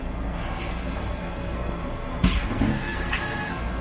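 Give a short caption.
Steady low rumble of a Long Island Rail Road M7 electric railcar, heard from inside its small restroom, broken by several short hisses of air and a few sharp knocks and rattles.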